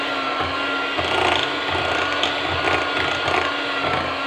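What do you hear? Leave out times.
Electric hand mixer beating melted chocolate into whipped cream. It starts in a few short bursts, each rising in pitch.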